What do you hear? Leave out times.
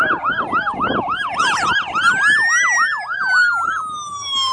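Police motorcycle sirens on the race convoy's outriders.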